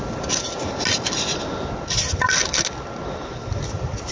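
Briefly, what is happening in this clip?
Sharp clinks and knocks of a Hultafors spirit level being set down on and lifted off a concrete slab while the slab is levelled on its sand bed.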